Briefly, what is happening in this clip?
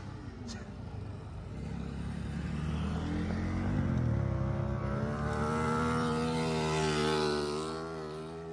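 Dirt-track race car engines running laps on the oval.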